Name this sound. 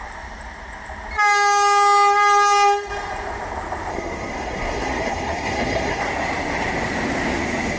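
train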